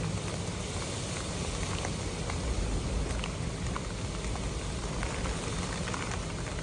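Heavy rain hitting a car's roof and windows, heard from inside the car: a steady hiss dotted with individual drop taps, over a low rumble.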